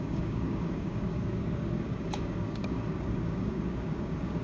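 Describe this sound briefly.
Steady low mechanical hum with hiss, unchanging throughout.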